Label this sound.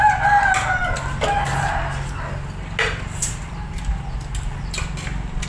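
rooster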